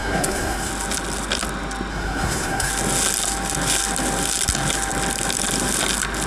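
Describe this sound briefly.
Vacuum cleaner running with a steady whine while its crevice tool sucks clumps of fluff and small debris off a carpet, with continuous crackling as bits go up the wand.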